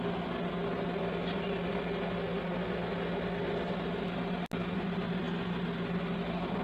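A steady low-pitched hum with background hiss, broken by a brief dropout about four and a half seconds in.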